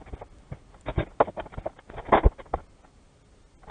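Irregular run of clicks and knocks from clamps and hand tools being picked up and set down on a wooden workbench, the loudest knocks about two and a half seconds in and again near the end.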